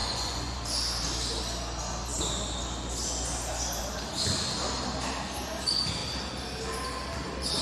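A futsal game on an indoor court: thuds of the ball being kicked and bouncing, a couple of them about four and a half and six seconds in, and many short, high squeaks of shoes on the court floor.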